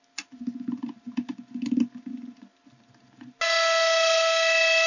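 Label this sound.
orbital sander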